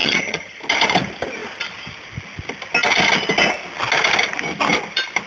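Windlass ratchet of a small wooden onager clicking in irregular bursts of sharp metal-on-wood clicks as the throwing arm is winched down to cock it.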